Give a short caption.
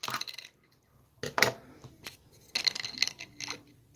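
Small hard plastic Lego pieces clattering and clinking in several short bursts as a hand rummages through loose pieces on the table.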